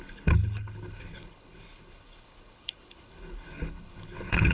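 A freshly landed fish flopping on bare ice: one sharp, loud slap about half a second in that rings low as it fades, a few faint taps, then a quick run of knocks near the end.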